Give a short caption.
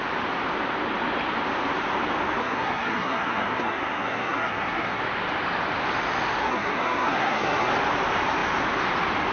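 Jet airliner's engines at takeoff thrust.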